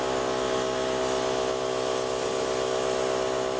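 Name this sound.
pressure washer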